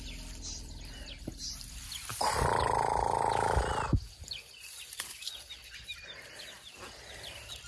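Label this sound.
elephant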